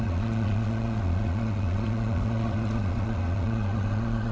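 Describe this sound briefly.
Vehicle engine running steadily, an even, unchanging drone.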